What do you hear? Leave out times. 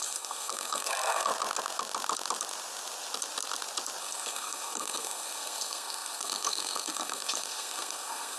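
Tits at a bird feeder pecking at seeds and shifting about on the wood close to the microphone.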